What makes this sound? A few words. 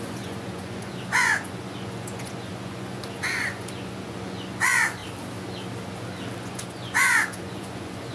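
crow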